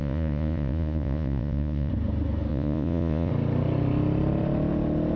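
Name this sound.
motorcycle engine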